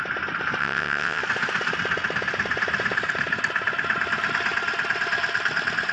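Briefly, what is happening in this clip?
Fishing boat's engine running steadily with a fast, even beat.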